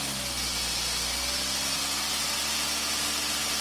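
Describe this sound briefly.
Car engine being run up slowly from idle on the throttle.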